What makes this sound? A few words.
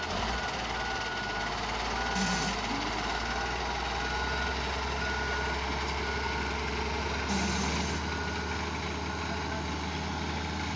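motor grader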